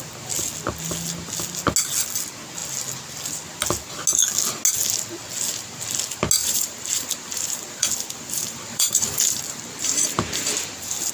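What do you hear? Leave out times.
Metal spoon stirring and scraping a thick, damp oat batter in a ceramic bowl, with frequent irregular clinks as the spoon strikes the bowl.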